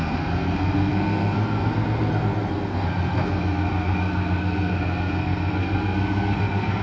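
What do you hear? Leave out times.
Caterpillar 966F wheel loader's diesel engine running steadily as the loader works through mud, with a thin whine above the engine note.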